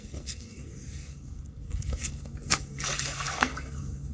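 A thrown stone hitting lake water: a few short splashes about two to three seconds in, over faint trickling water.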